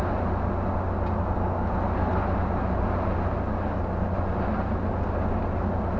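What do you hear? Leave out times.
Scania K124 bus's diesel engine droning steadily at highway cruising speed, about 80 km/h, with tyre and road noise, heard from inside the driver's cab.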